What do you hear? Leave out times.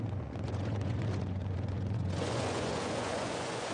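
Steady rushing wind noise that swells and dips.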